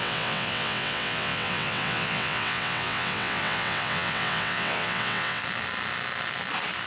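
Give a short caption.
AC TIG welding arc on 6061 aluminum, buzzing steadily as the bead is laid.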